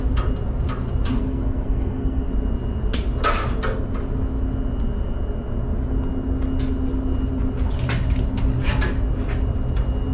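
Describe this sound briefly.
Scattered clicks and metallic clatters of hand tools and wires being handled at an open breaker panel.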